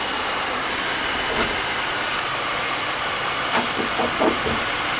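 Heat gun blowing with a steady hiss, softening old seam tape on a composite boat hull. A few brief scrapes and clicks come about one and a half seconds in and again near the end as the tape is worked off.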